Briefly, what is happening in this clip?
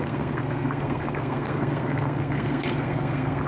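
Thick sardine and vegetable stew simmering in a pan.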